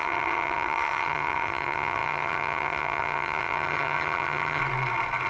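Electric go-kart drive, a car alternator used as a motor turning a roller chain over a 3D-printed sprocket, whining steadily. The pitch sinks slowly from about one and a half seconds in as the kart slows.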